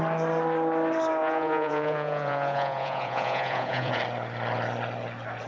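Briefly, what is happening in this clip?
Single-engine aerobatic propeller plane flying past.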